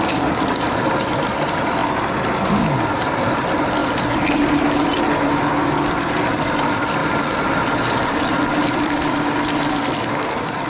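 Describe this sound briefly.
A roughly 100-year-old sugar cane mill, driven by an electric motor through a 1935 Ford rear end, is running and crushing cane stalks between its rollers. A steady machine hum and grinding carries a dense crackle of stalks being split and squeezed.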